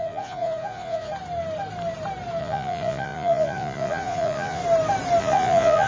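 An emergency vehicle's siren wailing in quick repeated falling sweeps, about two a second, over the low rumble of its engine. The vehicle is approaching and the siren grows louder toward the end.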